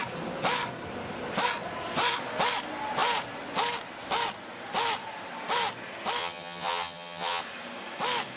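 Handheld power screwdriver spinning in short whirring spurts, about fourteen in a row at roughly one and a half a second, as it runs down spoke nipples one after another on a motorcycle wheel rim.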